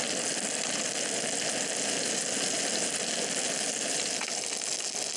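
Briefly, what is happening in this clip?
A small whole brook trout sizzling in butter in a frying pan: a steady frying hiss with a few sharp pops of spitting fat.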